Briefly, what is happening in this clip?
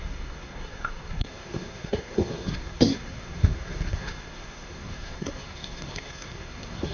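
Muffled underwater sound heard through a waterproof camera housing: irregular low knocks and bumps with scattered short clicks as a diver moves through the water with a speargun.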